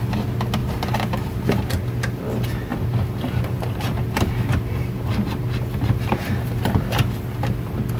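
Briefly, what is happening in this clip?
Scattered clicks and light knocks of plastic centre-console trim and wiring being handled and worked loose, over a steady low hum.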